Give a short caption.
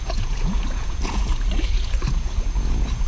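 Kayak moving on a river: water lapping and splashing against the hull in small, irregular bursts over a steady low rumble.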